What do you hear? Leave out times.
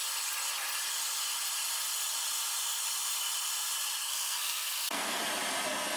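Gas blowtorch flame hissing steadily while it burns a PA6 plastic tool housing.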